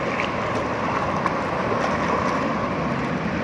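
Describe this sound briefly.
Shallow river water flowing over rocks and through small rapids, a steady rushing hiss.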